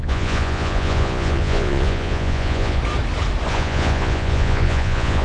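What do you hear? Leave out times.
Wind buffeting the microphone on a sailboat under way, with the rush and splash of water along the hull.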